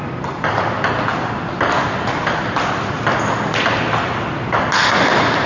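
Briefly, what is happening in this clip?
Table tennis rally.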